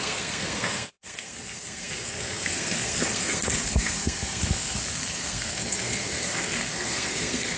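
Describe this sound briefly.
Chicken pieces deep-frying in hot oil in a pan: a steady bubbling sizzle.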